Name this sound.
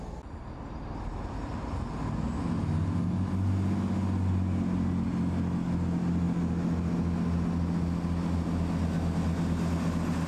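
diesel train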